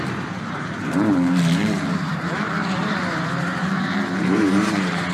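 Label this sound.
motorcycle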